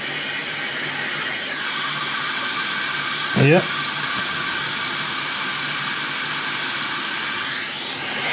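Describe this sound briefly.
Hot-air rework gun blowing a steady hiss of air as it melts a hot glue stick over a laptop battery connector.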